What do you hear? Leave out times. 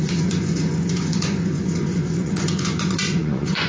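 Chocolate chips being scattered by hand onto cake batter in a metal baking tray: scattered soft ticks and taps.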